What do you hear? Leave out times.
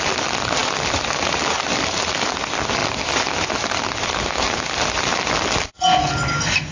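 Steady rain falling, an even hiss throughout.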